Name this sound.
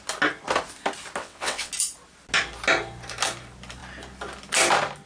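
scissors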